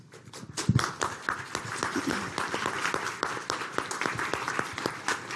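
Audience applauding. It starts about half a second in after a brief quiet, and single claps stand out over the general patter.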